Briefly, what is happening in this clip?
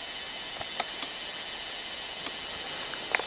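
Steady hiss of an old Hi8 camcorder's sound track.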